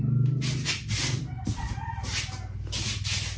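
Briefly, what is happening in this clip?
Chickens clucking with a few short calls.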